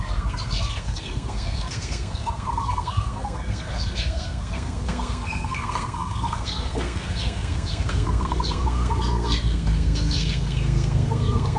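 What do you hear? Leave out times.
Birds chirping and calling.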